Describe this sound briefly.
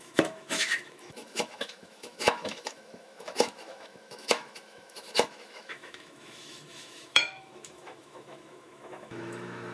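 Kitchen dishes and cutlery clinking: a metal spoon against a glass bowl and dishes set down on a counter give scattered sharp clinks and knocks.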